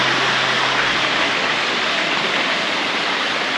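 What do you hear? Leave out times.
Steady rush of water pouring and splashing into a fish pond.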